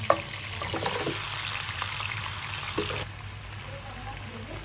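Hot oil sizzling loudly in a pan as raw chicken pieces are tipped in, with a few soft thuds of meat landing. The sizzle drops sharply a little after three seconds in.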